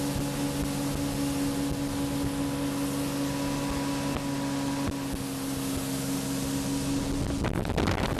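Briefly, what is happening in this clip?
Jet ski engine running at a steady drone.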